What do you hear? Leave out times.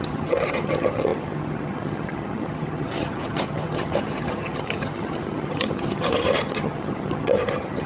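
Knife slicing through the crisp, fried shredded crust of a stuffed chicken roll on a wooden cutting board: quiet crunching and crackling, with scattered light taps of the blade on the board.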